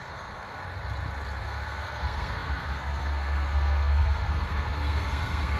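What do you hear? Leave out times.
JR Hokkaido KiHa 40 diesel railcars going past close by, with their diesel engines running and their wheels on the rails.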